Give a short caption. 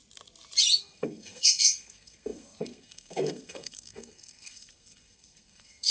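Hands squeezing water out of grated white radish.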